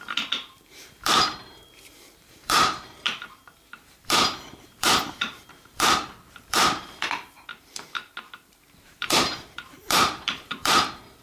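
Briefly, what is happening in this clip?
Hand hammer striking a hot bar of salvaged coil-spring steel laid across a hardy in the anvil, cutting it through.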